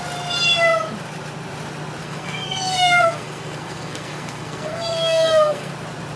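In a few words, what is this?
meow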